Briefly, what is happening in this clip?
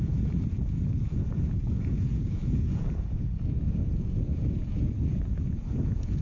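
Wind buffeting the microphone of a handlebar-mounted action camera as a mountain bike rolls along a dirt road. The noise is loud, low and steady throughout.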